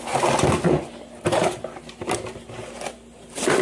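Cardboard box and packing being handled as a car amplifier is taken out onto a table: a series of short rustles and knocks, the loudest a little before the end.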